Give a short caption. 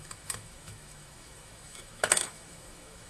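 Scattered small clicks and taps as a screwdriver and fingers work on the parts of an opened MacBook Pro.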